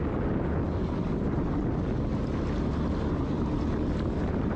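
Strong wind buffeting the microphone, a steady low rumble, with choppy lake water lapping against a concrete wall.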